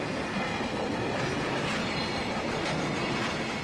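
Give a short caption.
Freight train of container wagons rolling past at speed, its wheels clattering over the rail joints with a steady rumble and scattered knocks.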